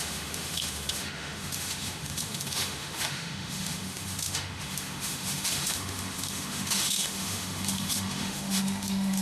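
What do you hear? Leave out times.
Hands crushing and crumbling dry, dusty sand-cement chunks, a dense run of gritty crunches and crackles as grit and pieces fall into a metal basin. A low steady hum runs underneath.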